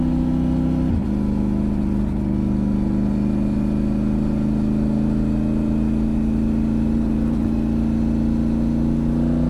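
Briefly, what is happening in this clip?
Triumph Tiger 900 Rally Pro's three-cylinder engine pulling the bike along.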